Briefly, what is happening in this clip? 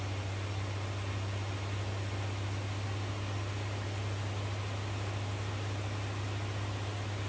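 Plymouth Volare's carbureted engine idling steadily just after a cold start, warming on its electric choke.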